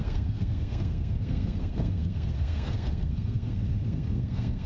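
Wind buffeting the microphone: a loud, steady, uneven low rumble.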